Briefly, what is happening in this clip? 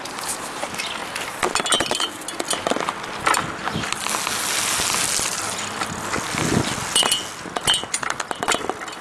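Mongoose Ravage BMX bike being ridden over bumpy ground: its metal parts rattle and clink in irregular sharp clicks, some with a short metallic ring.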